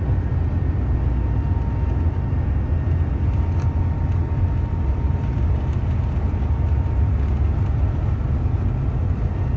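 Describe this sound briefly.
Cabin noise of an Airbus A350-900 during takeoff: its Rolls-Royce Trent XWB engines and the airflow give a loud, steady, deep rumble with a faint thin whine above it.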